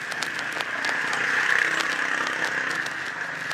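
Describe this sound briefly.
Electric heat gun running steadily as it is played over a laminated vinyl sticker, with scattered light clicks over it.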